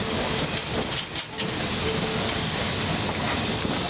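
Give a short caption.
Railroad passenger car rolling along the track, heard from an open-sided car: a steady rumble and clatter of wheels on rails.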